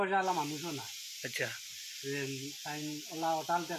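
A man talking, with a steady high-pitched hiss that comes in suddenly about half a second in and carries on beneath his voice.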